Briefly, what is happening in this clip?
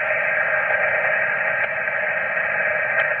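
Steady static hiss of HF band noise from a Yaesu FT-857D receiving upper sideband on the 20-metre band, with no station on frequency as the dial is tuned upward.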